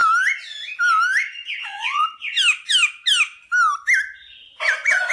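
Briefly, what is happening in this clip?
Laughingthrush singing: fast runs of loud, repeated whistled notes that glide in pitch, broken by harsh raspy calls.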